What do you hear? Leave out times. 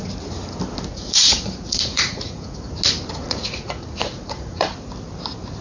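A series of sharp clicks and crackles from a plastic water bottle being handled.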